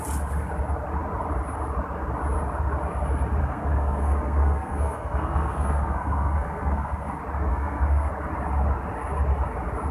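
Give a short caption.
Outdoor background noise by the water: a steady low rumble and hiss, with a faint high-pitched whine that comes and goes.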